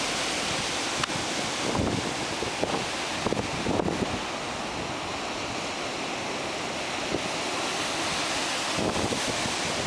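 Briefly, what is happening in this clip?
Rough sea surf breaking and washing up the beach, with strong wind buffeting the microphone in gusts.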